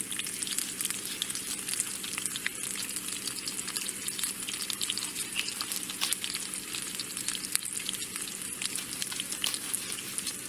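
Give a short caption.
Small fish frying in hot oil in an iron wok: a steady sizzle dotted with many small pops and crackles.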